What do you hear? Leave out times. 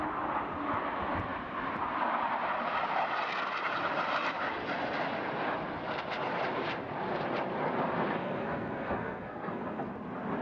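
Jet engine noise from a formation of F/A-18 Hornet fighter jets flying overhead, a continuous rushing drone that swells and eases.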